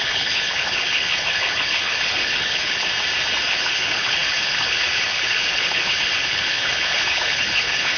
中路坑, 桃米里 - Cicada sounds and Frogs chirping
Cicada sounds, Frogs chirping
Zoom H2n MS+XY
Puli Township, 機車道, 17 May 2016, 18:36